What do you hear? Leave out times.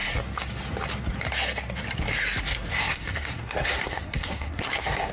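The paper label of a Pillsbury Grands cinnamon roll can being peeled and torn off the spiral-wound cardboard tube: a run of crinkling, tearing and crackling.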